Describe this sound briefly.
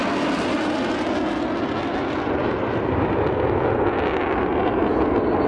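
Jet aircraft flying past, a loud steady rush of engine noise that shifts in tone as they pass.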